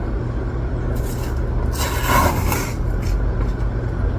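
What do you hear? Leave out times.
A paper label being picked and peeled off a cardboard box by hand: fingernail scratching and short rips.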